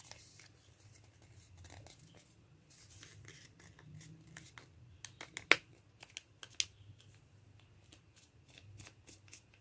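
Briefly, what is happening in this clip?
Sheet of lined notebook paper being folded and creased by hand: soft rustling with scattered crisp crinkles.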